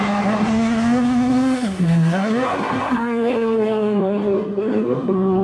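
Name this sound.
race car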